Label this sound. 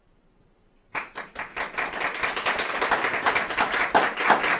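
applause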